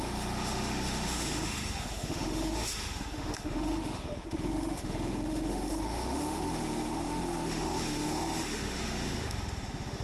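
Segway Snarler AT6L 570cc 4x4 ATV engine working under load, its revs rising and falling as the quad clambers over a steep, rough forest obstacle with its front right wheel lifted off the ground. There are a couple of sharp knocks and some clatter about two and a half to three and a half seconds in.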